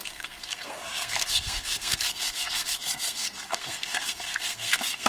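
Scouring pad scrubbing the wet, blowtorch-singed skin of a marmot carcass, scraping off the burnt fur and char. Quick rhythmic scraping strokes, about four or five a second, begin about half a second in.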